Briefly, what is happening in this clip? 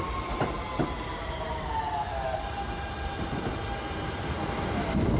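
New York City subway train running past on the track, its electric motors whining in several tones that fall slowly in pitch as it slows, with sharp irregular clicks of the wheels over rail joints.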